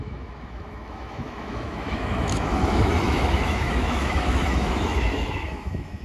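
CrossCountry Class 221 Super Voyager diesel-electric multiple unit passing at speed: the engine and wheel-on-rail noise swell as it nears, stay loud for a few seconds as it goes by, then fade away.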